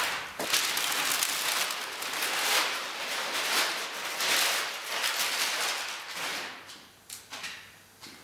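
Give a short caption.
White paper wrapping being ripped and crumpled off a large framed print.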